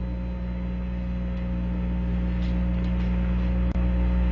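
Steady low electrical hum with hiss on the old mission radio audio between transmissions. A faint click comes about three and a half seconds in.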